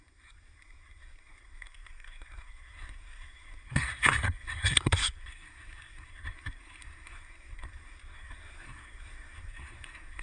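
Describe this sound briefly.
Mountain bike rolling over a dirt trail: a steady rumble of tyres on the ground, with wind on the microphone.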